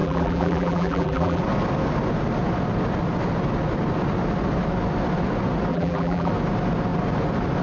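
Steady, loud machinery drone on a container ship's deck: an even rumbling noise with a faint steady hum over it, unchanging throughout.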